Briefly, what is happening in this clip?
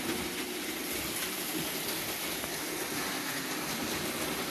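Several Märklin model trains running at once on metal three-rail track, a steady mechanical noise of their motors and wheels.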